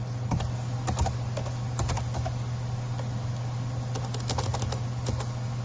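Computer keyboard typing: irregular keystroke clicks in short runs as a word is typed, partly deleted and retyped, over a steady low hum.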